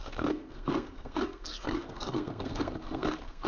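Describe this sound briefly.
Hard clear ice being bitten and chewed: a dense, unbroken run of sharp crunches and cracks.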